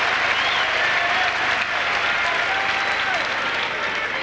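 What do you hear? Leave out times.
Tennis rally.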